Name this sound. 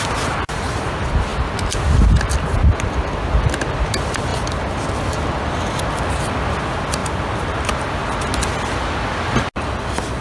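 knife carving wood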